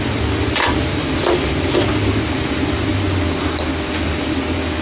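Light handling noises as the backing is peeled off double-sided tape on a small brass plate and the plate is pressed onto a wooden base: three short scratchy scrapes in the first two seconds, the first the loudest, then a small click.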